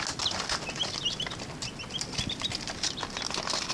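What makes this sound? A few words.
chicks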